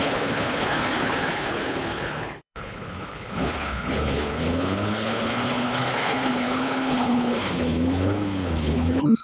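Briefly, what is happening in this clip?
Off-road SUV engine pulling under load as a Nissan Patrol wades through a flooded rut, with water splashing and surging. After a cut, a Lada Niva's engine revs up and down repeatedly while its wheels churn through deep mud.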